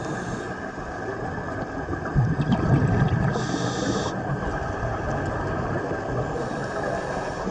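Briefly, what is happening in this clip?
Scuba diver breathing underwater through a regulator: a hiss with each inhalation and a low rumble of exhaled bubbles.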